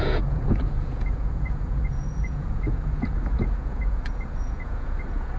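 A car driving slowly, heard from inside the cabin: a steady low engine and road rumble. From about a second in, a faint regular tick about two and a half times a second, the turn signal.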